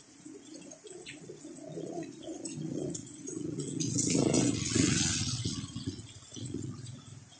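A motor vehicle passing on a rain-wet street, its engine and tyre hiss growing louder to a peak about four seconds in, then fading, over the steady hiss of heavy rain.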